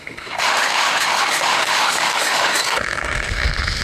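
A collapsible electric kettle coming to the boil: a loud, steady rushing hiss that starts abruptly about half a second in. Near the end, hot water is poured from the kettle's spout into a metal pour-over coffee dripper, a thin trickling stream over a low rumble.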